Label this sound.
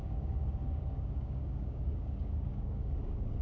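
bus engine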